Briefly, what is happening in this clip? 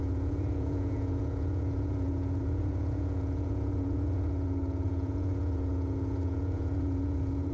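Race jet boat's engine running hard at steady high revs.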